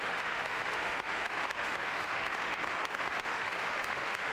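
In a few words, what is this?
applause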